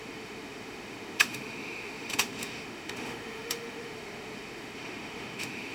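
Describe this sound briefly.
Epson PP-100II disc publisher at work: a steady fan hum under a series of sharp mechanical clicks as its disc-transfer arm picks up and moves a disc.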